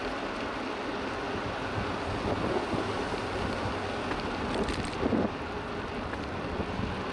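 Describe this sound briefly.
Wind buffeting the microphone of a bicycle-mounted action camera, over tyre and road noise from riding on asphalt.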